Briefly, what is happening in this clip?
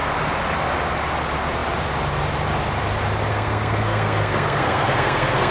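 Bus engines running, with low engine tones that shift as the buses move off.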